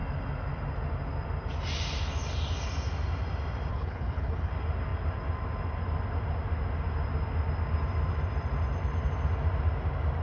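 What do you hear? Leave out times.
Norfolk Southern freight train's diesel locomotives approaching slowly, a steady low rumble.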